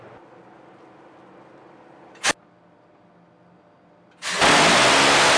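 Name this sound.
rotary cannon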